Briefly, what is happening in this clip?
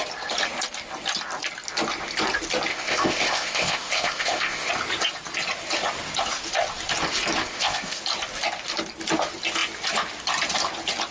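Alaskan husky eating wet food from a steel bowl: quick, irregular wet lapping and chewing clicks.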